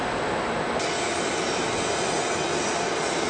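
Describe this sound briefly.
Cable tray roll forming machine running, steel strip feeding through its forming roller stations.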